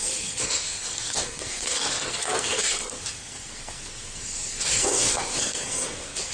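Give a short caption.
Pages of a hardcover comic album being turned by hand: several soft paper rustles and page flips at irregular intervals.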